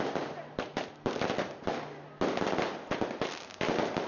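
Firecrackers and ground fireworks going off in a dense, irregular barrage of sharp bangs, one volley running into the next.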